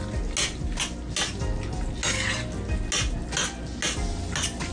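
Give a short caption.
Metal spoon stirring cooked elbow macaroni and shredded cheese in a stainless steel saucepan, mixing so the cheese melts: irregular sharp clinks of the spoon against the pot over the soft wet scraping of the pasta being turned.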